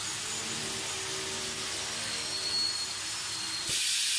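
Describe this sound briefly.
Water jets from a row of spray nozzles hissing steadily onto an LED high bay lamp and a steel mesh conveyor in a waterproof spray test, with a thin high whine under the hiss for most of the time.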